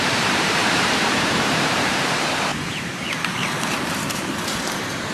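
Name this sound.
digging in sand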